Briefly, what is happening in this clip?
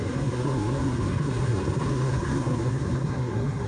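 Gas furnace running with its burners lit: a steady mechanical hum.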